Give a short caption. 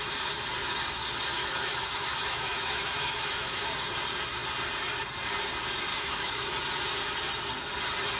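Steady rushing noise of a train in motion, with no separate exhaust beats or impacts standing out.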